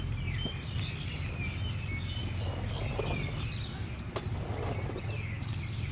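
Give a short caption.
Chickens clucking and small birds chirping over a steady low background rumble.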